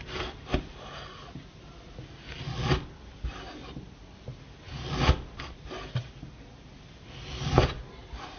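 A freshly sharpened Japanese kitchen knife slicing through rolled fabric strips on a wooden cutting board: four strokes about two and a half seconds apart. Each is a short rasping cut that ends in a knock.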